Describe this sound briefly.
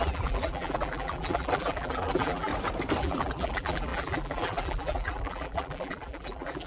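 Dense crackling hiss and low rumble of a worn old film soundtrack.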